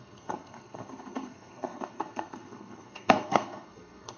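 A plastic blender jug tapping and clicking against a stainless-steel strainer as thick ground jamun pulp is poured into it: scattered light taps, with two louder knocks about three and a half seconds in.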